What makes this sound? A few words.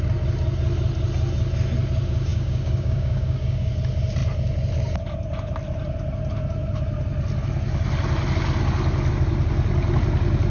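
engine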